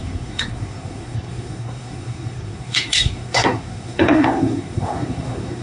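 A wooden spatula knocking against a non-stick pan as it stirs milk: a few sharp clicks between about three and four and a half seconds in, the last running into a short scrape, with fainter taps near the start.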